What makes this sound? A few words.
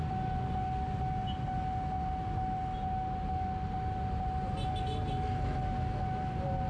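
crossing alarm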